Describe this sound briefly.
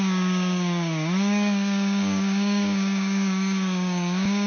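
Echo CS-620P two-stroke chainsaw cutting firewood at high revs.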